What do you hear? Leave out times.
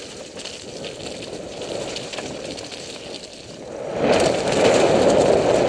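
Mountain bike ride noise heard from a helmet camera: tyres on a rough dirt trail, the bike rattling, and wind on the microphone.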